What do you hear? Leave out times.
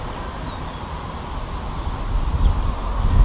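Steady high-pitched insect trill.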